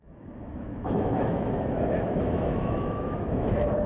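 Steady rumble of highway traffic passing close by a roadside stop, fading in over the first second, with faint voices under it.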